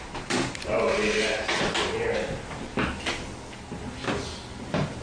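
Footsteps and scattered knocks and creaks on an old hardwood plank floor, about seven irregular knocks.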